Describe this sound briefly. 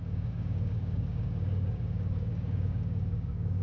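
Nissan VG30 3.0-litre V6 idling steadily on its first start with newly fitted LS2 440cc top-feed injectors, the idle not yet tuned.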